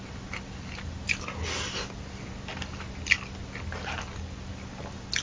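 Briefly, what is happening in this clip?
A person chewing and biting food, with scattered short clicks and crackles from plastic utensils on plastic takeout trays and foil.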